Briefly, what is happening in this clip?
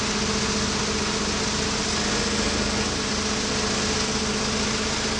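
Macro M60 compact street sweeper running steadily while its hopper lowers.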